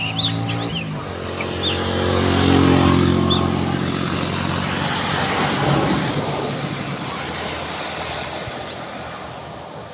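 Several motorcycles passing on a wet road: the engine noise and tyre hiss build to a peak about two and a half seconds in, then fade slowly as they ride away.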